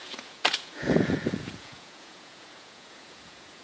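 Two short clicks, then a brief low scuffing rustle about a second in, from the handheld camera being handled or from a step on rocky ground. After that only faint outdoor background remains.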